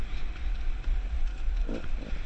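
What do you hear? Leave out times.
Beta Xtrainer 300 two-stroke enduro bike engine under a rider's throttle, its pitch rising and falling again and again as it revs up and backs off.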